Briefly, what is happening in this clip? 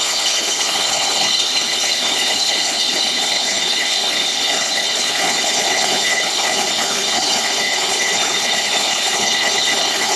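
Starter motor of a BMW M70 5.0-litre V12 cranking the engine on battery power alone, with no fuel or ignition, so the engine turns over without firing. It is a steady whir with several held tones.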